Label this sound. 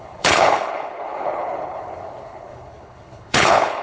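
pistol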